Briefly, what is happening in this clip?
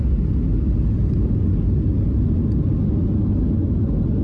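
Cabin noise aboard a Boeing 737-700 in flight.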